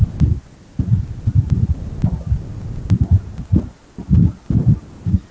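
Soft, irregular low thumps with a few sharp clicks among them, and no speech.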